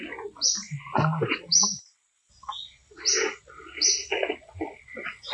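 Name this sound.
bird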